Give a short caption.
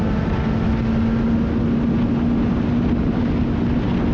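IAME KA100 100cc two-stroke kart engine running hard at high revs on a hot lap.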